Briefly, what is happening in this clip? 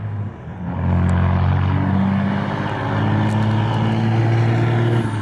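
Diesel semi truck accelerating hard down a drag strip. The engine's pitch climbs and drops back with each of a string of gear shifts, and it grows louder as the truck passes.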